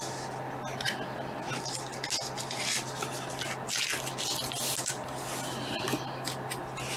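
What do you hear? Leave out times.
Trading cards being handled.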